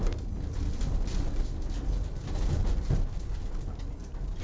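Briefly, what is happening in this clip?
An old wooden train carriage rolling along the rails: a steady low rumble with irregular knocks and rattles from the body and wheels.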